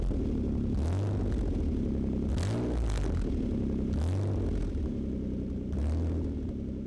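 Engine of a 2007 Renault Samsung SM7 3.5 V6 revved about six times, roughly once every second and a half, through a loud exhaust. The exhaust has become so loud that the owner says the car sounds like a racing car.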